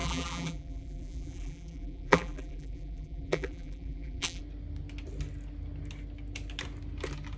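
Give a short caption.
Spatula scraping and tapping against a mixing bowl as thick chocolate cake batter is poured into a parchment-lined baking tin: scattered light clicks and knocks over a faint steady hum.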